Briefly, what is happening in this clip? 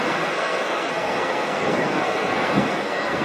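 Four PS-90A turbofan engines of an Ilyushin Il-76TD-90VD freighter running at taxi power. It is a steady jet rumble and hiss, with a faint steady high whine.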